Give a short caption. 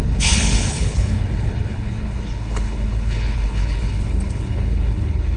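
Steady low rumble inside a car crawling forward in a queue of traffic.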